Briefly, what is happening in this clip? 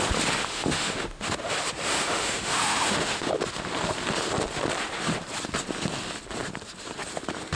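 Sleeping bag being stuffed and pressed down into its stuff sack.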